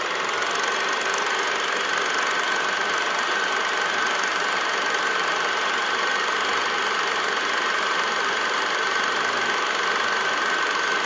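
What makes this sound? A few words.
film projector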